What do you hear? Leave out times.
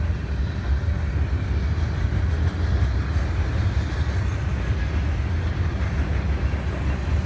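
Freight train cars rolling past on the track: a steady rumble of steel wheels on the rails.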